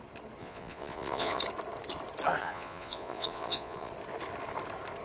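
Irregular metallic clicking and light rattling from a RadMini fat-tire electric bike being ridden over rough ground, the clicks coming thick from about half a second in over a faint steady hum.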